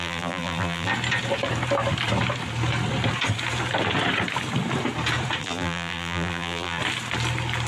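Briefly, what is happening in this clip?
JCB 3DX backhoe loader's diesel engine running steadily while its backhoe bucket digs through waterlogged mud and stones, with sloshing and many sharp knocks and scrapes of rock against the bucket.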